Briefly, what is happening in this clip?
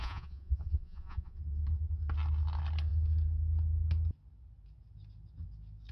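Thread being pulled through the stitching holes of a leather sheath.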